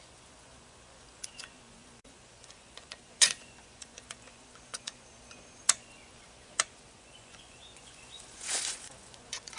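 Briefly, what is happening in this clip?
Scattered metal clicks and taps of parts being fitted.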